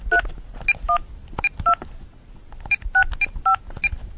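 A touch-tone telephone keypad being dialed: a string of short two-note key beeps at uneven intervals, with key clicks between them.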